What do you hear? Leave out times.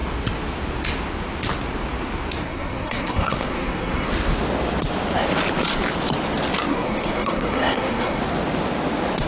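An axe splitting firewood into kindling.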